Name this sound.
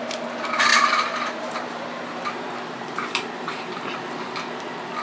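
clatter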